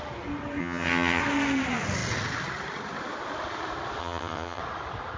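Twin radial engines and propellers of a low-flying twin-engine warbird. The engine note holds steady, drops in pitch as the plane passes about two seconds in, and the sound slowly fades as it flies away.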